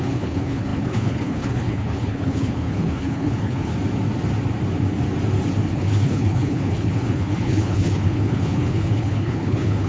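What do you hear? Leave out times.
Laminar air flow cabinet's blower running steadily, a constant low hum under an even rush of air.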